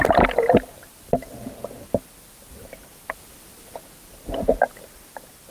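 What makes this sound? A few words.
water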